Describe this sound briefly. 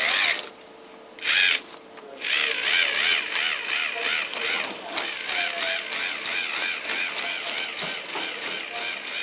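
K'nex electric motors driving the crawler's plastic gears and treads, giving a high, wavering whine with a rattling gear chatter. It starts and stops several times.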